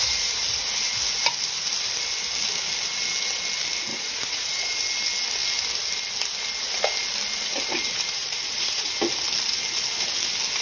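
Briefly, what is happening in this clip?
Glass noodles, egg and cabbage sizzling in a hot wok while a metal spatula stirs and turns them, with scattered light taps and scrapes of the spatula on the wok.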